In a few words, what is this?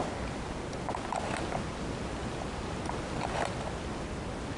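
clicks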